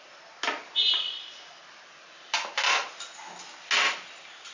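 Hard tea trays knocking and clacking against one another as they are handled and pulled apart, about six sharp knocks, a couple with a brief ringing tone.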